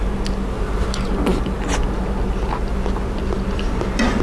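A person chewing a mouthful of food close to a clip-on microphone, with soft wet mouth clicks here and there, the loudest about four seconds in, over a steady low hum.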